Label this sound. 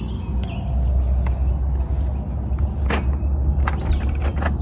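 door latch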